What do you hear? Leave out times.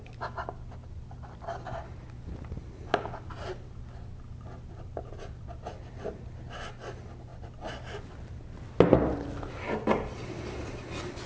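A chisel plane scraping in short, separate strokes across oak, trimming a box corner that sits higher than the next face.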